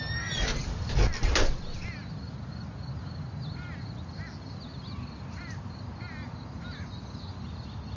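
A front door creaking and then shutting with a thump and a sharp latch click about a second in. After that, small birds chirp now and then over a steady high insect buzz.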